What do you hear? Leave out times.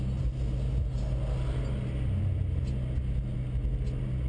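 Steady engine and road noise inside a Volkswagen Saveiro pickup's cab as it drives slowly, a continuous low hum.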